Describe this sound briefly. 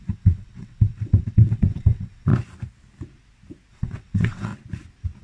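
Hands squeezing and kneading homemade cornflour-and-shampoo slime.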